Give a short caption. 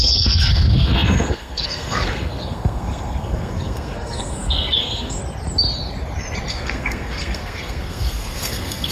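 Wild birds chirping and calling outdoors, short high notes scattered throughout.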